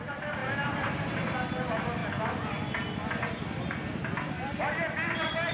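Outdoor voices of several people talking over a steady low rumble, with a few short clicks; the talking grows clearer near the end.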